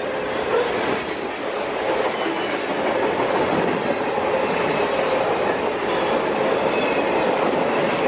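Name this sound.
freight train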